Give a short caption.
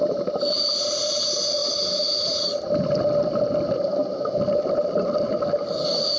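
Underwater audio of a scuba diver breathing through a regulator.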